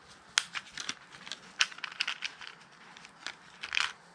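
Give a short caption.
A clear plastic parts bag being handled and opened in gloved hands, crinkling with an irregular run of sharp crackles and clicks.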